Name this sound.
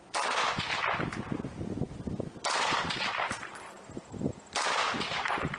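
rifle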